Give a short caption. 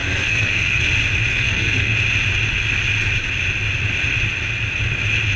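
Honda CBR125 motorcycle's small single-cylinder four-stroke engine running as the bike rides along, mixed with wind rushing over the camera microphone.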